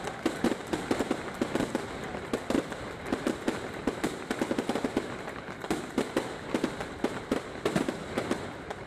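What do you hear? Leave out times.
Fireworks display: a dense, continuous run of crackling pops and bangs.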